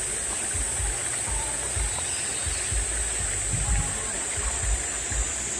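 Steady high-pitched insect drone, with wind buffeting the microphone in irregular low rumbles.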